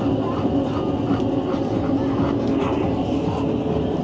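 Bulldog panting from the heat, a quick breathy rhythm of about two to three breaths a second over a steady low rumble.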